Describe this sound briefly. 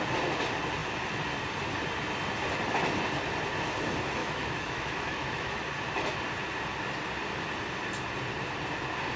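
JR West 207 series 1000 subseries electric train with Toshiba GTO-VVVF traction equipment, running at steady speed. There is continuous rolling noise with a faint steady whine, and a few sharp clicks from the wheels over the rail.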